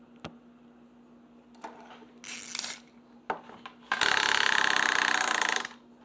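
Plastic candy-caddy toy's pull cord: a short rattle as the cord is drawn out, then a loud, rapid mechanical buzz for about a second and a half as the cord winds back into the toy. Two light clicks of handling near the start.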